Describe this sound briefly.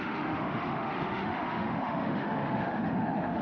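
A BAE Hawk jet trainer's turbofan engine running steadily as the jet flies past, a continuous loud jet noise.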